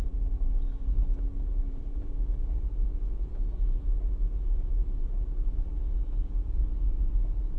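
Car driving slowly along a dirt road: a steady low rumble with a constant engine drone.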